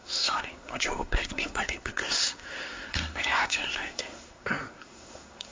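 A man whispering close to the microphone, with one sharp click about a second in.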